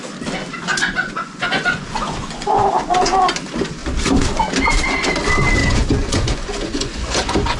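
Chickens clucking softly in short calls, mixed with scattered clicks and knocks, and a low rumble from about halfway.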